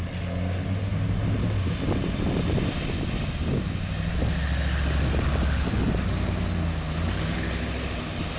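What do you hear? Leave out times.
Range Rover Sport and Jeep Grand Cherokee engines revving as the SUVs plough through a muddy water crossing, with water splashing and surging around the wheels.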